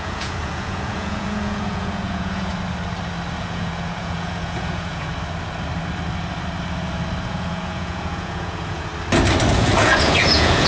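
Heavy diesel engine of a Komatsu bulldozer running steadily at a low drone. About nine and a half seconds in it gives way abruptly to much louder clanking and high squealing of the steel crawler tracks working over rock.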